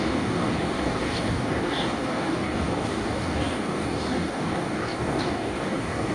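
Outdoor ambience beside a railway line: a steady, distant low rumble that eases slightly, with short high bird chirps every second or so.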